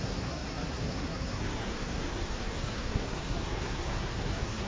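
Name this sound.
pink noise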